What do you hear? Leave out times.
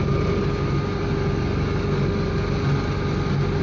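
UTB Universal U650 tractor's four-cylinder diesel engine running steadily under load while pulling a reversible plough through the soil, heard from the cab.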